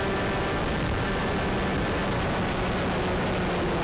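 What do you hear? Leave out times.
RC model airplane's engine heard from a camera mounted on the plane, running loud with a rush of air noise.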